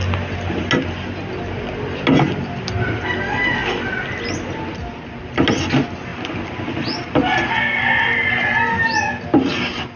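Wooden spatula knocking against a frying pan several times as chicken wings are turned in sauce, with a rooster crowing and chickens clucking in the background, and small birds chirping.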